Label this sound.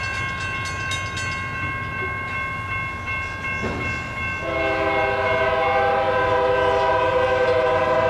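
train horn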